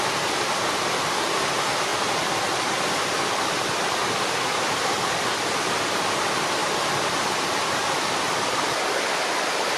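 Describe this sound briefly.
Small waterfalls of a rocky stream, water rushing and splashing steadily over the ledges into the pools below.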